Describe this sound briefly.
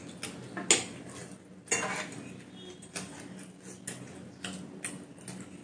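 Metal forks clinking and scraping against ceramic plates while people eat noodles, in scattered irregular clinks.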